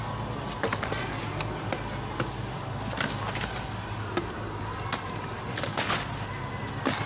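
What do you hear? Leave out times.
Steady high-pitched drone of insects.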